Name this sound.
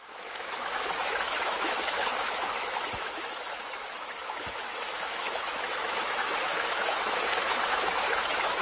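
water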